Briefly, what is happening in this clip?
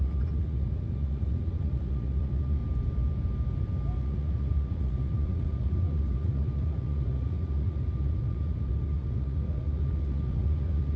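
Steady cabin noise inside an Embraer 175 airliner on approach: the low rumble of the jet engines and airflow, with a thin, steady high whine over it.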